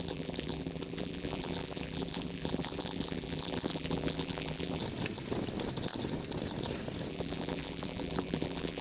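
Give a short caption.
Bicycle tyres crunching over a loose gravel road, with a rattle of frequent sharp clicks and knocks from stones and the bike.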